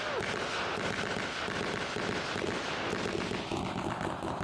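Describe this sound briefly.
Blank rounds fired from rifles.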